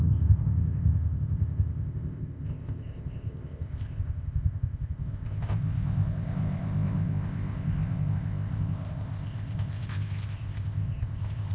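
Side-by-side UTV engine running at low revs as it crawls over rocks, with an even pulsing beat. It gets louder about five and a half seconds in as the vehicle comes closer, with a few sharp clicks and clatter.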